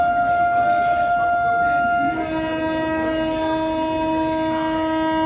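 Indian Railways electric locomotive horn blowing a long, loud blast. About two and a half seconds in it switches from a higher note to a lower, fuller one.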